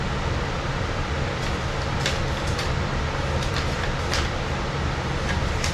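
Steady low room hum, with a few faint, light clicks and rustles as a paper instruction sheet and a small box are handled.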